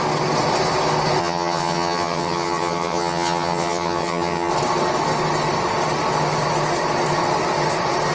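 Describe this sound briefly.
ALTCK36A slant-bed CNC lathe turning a long metal shaft held between chuck and tailstock centre: the spindle and drive run steadily with a hum made of several steady tones, and a few faint clicks.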